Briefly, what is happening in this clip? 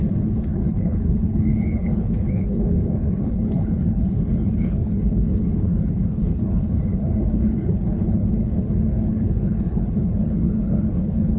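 Jet airliner cabin noise at a window seat in flight: a steady low rumble of the engines and rushing air with a steady hum.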